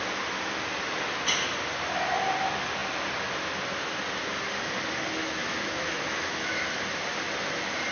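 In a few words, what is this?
hand tool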